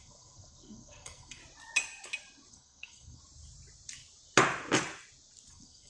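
Metal spoon clinking lightly against a glass bowl a few times, then two louder, sharp knocks of tableware on a stone tabletop about four and a half seconds in, over a steady faint hiss.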